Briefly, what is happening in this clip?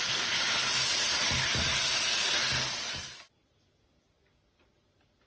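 Sausages and broccoli rabe sizzling in a frying pan as they are stirred with a wooden spoon.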